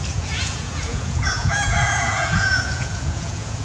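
A rooster crowing once, a single call of about a second and a half starting about one and a half seconds in, its pitch dipping slightly at the end.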